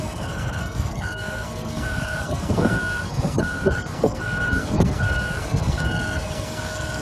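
Backup alarm beeping evenly, about four beeps every three seconds, over the steady running of the diesel engine of a tracked excavator lifting a tank. A few dull knocks come in the middle.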